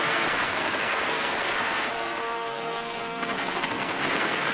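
Propeller fighter planes in flight, engines running loud and steady on an old film soundtrack. About two seconds in, a pitched engine note rises out of the noise for about a second.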